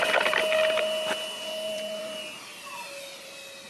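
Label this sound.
RC plane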